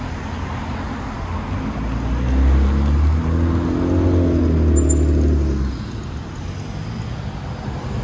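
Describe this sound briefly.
Street traffic: the engines of passing motor vehicles over a steady road rumble.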